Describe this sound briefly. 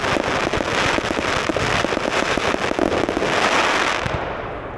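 Aerial fireworks display.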